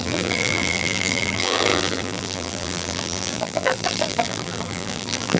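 Bird calls over steady background ambience: a short high trill in the first two seconds, a loud single call just before the two-second mark and a few short calls around four seconds in. A man's low voice sound comes near the end.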